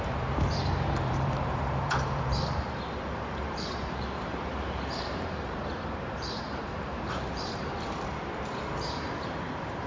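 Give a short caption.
Outdoor background noise.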